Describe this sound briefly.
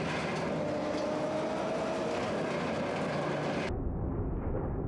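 Bobcat T770 skid steer's diesel engine and high-flow hydraulic direct-drive brush mower running at full speed, with a steady, slightly wavering whine from the spinning blade carrier.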